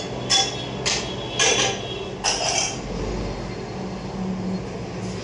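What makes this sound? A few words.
kitchen utensils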